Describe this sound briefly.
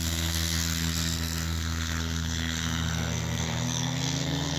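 Light aircraft's piston engine and propeller running steadily at high power.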